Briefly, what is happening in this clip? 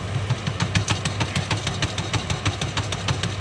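Popcorn kernels popping in a pot.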